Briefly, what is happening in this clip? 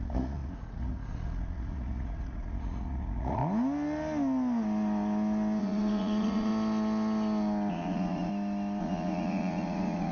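Sport bike engine doing a burnout.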